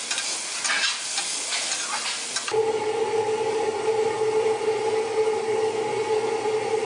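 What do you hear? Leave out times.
Diced vegetables sizzling in oil in a stainless steel frying pan, stirred and scraped with a spatula, with many small crackles.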